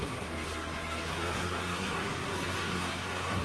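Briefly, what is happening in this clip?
Ford TW35 tractor's 6.6-litre six-cylinder diesel engine running steadily.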